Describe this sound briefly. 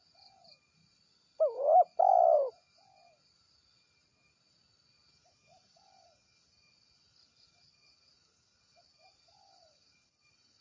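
Spotted dove cooing.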